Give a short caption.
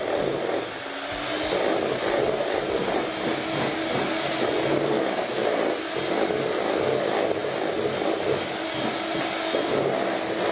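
Electric hand mixer running steadily, its beaters whisking a creamy butter, sugar and egg mixture in a stainless steel bowl.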